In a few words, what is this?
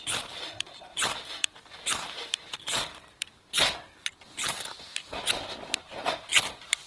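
ferro rod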